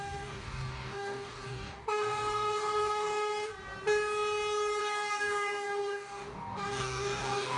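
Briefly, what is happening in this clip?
Convoy of lorries passing slowly with their diesel engines running, sounding air horns in repeated long blasts, one after another.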